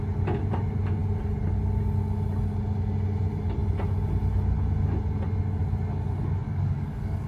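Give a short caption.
Hitachi hydraulic excavator's diesel engine running steadily.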